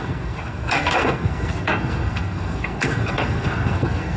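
Loose sheet-metal dogleg panel being handled and fitted against a car's quarter panel: scattered taps, clicks and short scrapes of metal on metal over a steady low rumble.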